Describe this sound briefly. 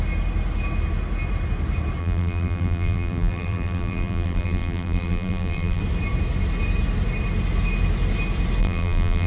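Diesel freight locomotive's engine running under load as it pulls its train slowly up a grade, a steady low rumble that grows gradually louder as it approaches, with a thin steady whine over it.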